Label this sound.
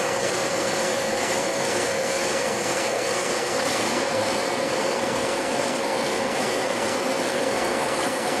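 metal lathe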